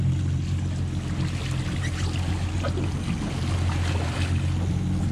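Steady low hum of a sportfishing boat's engine, with wind and water noise over it.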